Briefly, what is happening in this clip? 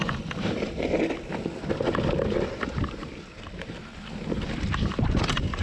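Mountain bike riding fast down a dirt trail on loose, slippery leaf litter: tyre noise over leaves and roots with frequent sharp knocks and rattles from the bike, and wind rumbling on the microphone.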